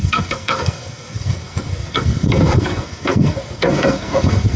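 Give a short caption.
Irregular metal knocks, clanks and scraping as a Ford 302 V8, hanging from an engine hoist and caught on its exhaust manifold, is pried and worked free.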